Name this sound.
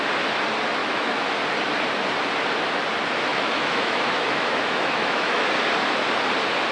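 rain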